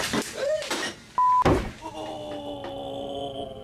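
A man's startled cry as a charged capacitor he is holding shocks him. A short 1 kHz censor bleep comes about one and a half seconds in, with a sharp thump right after it, then a steady humming tone to the end.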